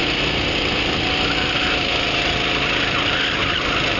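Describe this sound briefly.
Racing kart's engine heard from onboard at speed, its note sliding down and up with throttle through the corners, over a steady rush of wind and road noise.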